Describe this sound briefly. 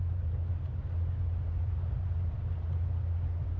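Steady low rumble of a pontoon boat under way, its motor and the rush of air and water heavy in the bass.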